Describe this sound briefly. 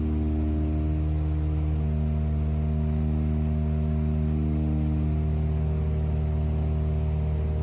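Britten-Norman Islander's two piston engines and propellers droning steadily in cruise, heard inside the cockpit.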